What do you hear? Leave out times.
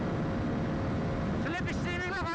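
Wind rush and a KTM RC390's 373 cc single-cylinder engine held at a steady high speed near its top end.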